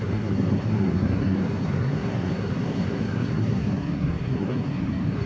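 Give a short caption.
Steady city traffic: cars and motor scooters running and passing close by, a continuous engine and tyre hum.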